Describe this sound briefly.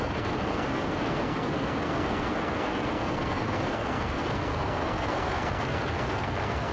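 Steady rush of airflow and cabin noise inside an aircraft in flight, even and unbroken throughout.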